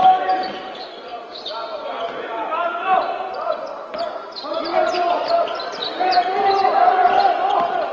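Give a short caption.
Basketball game sounds in a large echoing arena: the ball bouncing on the hardwood, short squeaks and knocks of play, and voices calling out on the court.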